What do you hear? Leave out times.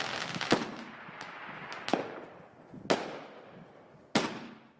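Fireworks and firecrackers going off.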